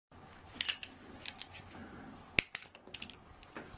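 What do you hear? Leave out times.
Clicks, knocks and clatter of grey plastic drain pipes and fittings being handled and pushed together by hand, in short scattered bursts.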